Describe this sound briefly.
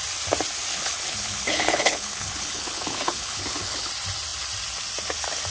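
Mud crabs frying with a steady sizzle in hot oil as they are stirred, with frequent scrapes and knocks of the utensil against the pan.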